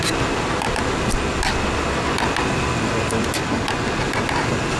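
A dozen or so sharp, irregular clicks and light knocks over a steady low background hum.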